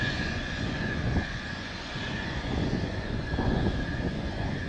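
Single General Electric F110 turbofan of a Mitsubishi F-2B fighter running at idle, a steady high whine over a low rumble, with gusting wind buffeting the microphone.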